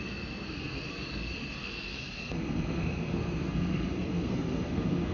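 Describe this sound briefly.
Subway train running.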